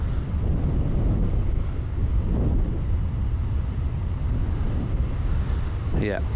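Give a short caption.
Wind rushing over the microphone of a paramotor gliding with its engine out: a loud, steady low rumble of airflow with no motor running.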